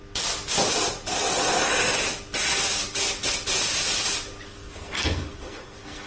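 Compressed air from a workshop compressor's air hose and chuck hissing in a string of short bursts, one longer, as air is let carefully into a new bicycle inner tube. The hissing stops about two-thirds of the way in.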